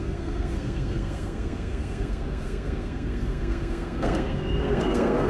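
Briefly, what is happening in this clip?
London Underground Central line 1992-stock train pulling into the platform with a steady low rumble and coming to a stop.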